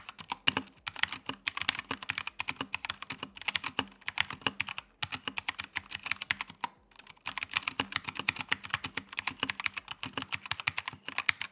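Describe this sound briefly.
Fast, continuous typing on a Keychron K2 V2 mechanical keyboard fitted with tactile Gateron Brown switches: a steady clatter of keystrokes, stopping for a moment a few times.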